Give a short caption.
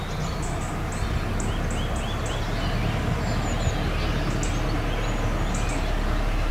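Woodland birdsong.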